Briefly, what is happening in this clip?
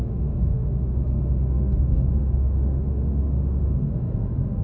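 Car driving in city traffic, heard from inside the cabin.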